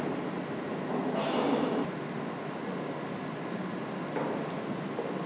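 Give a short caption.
Steady mechanical rumble of the hoist lifting the telescope mirror in its cell.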